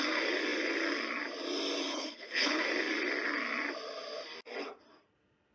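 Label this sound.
animal growl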